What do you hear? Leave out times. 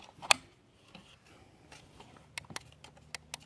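A few sharp clicks and clacks from handling the Kral Puncher Armour PCP air rifle's action.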